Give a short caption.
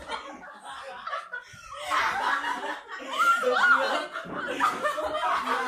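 People laughing hard, a woman's open-mouthed laughter among them, in repeated bursts mixed with a few exclamations.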